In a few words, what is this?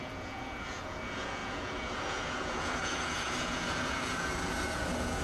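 engine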